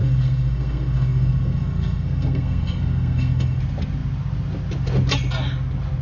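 A steady low motor hum throughout, with light clinks and one louder clank about four and a half seconds in from the galvanized metal pipes of a chicken-run frame being handled and fitted together.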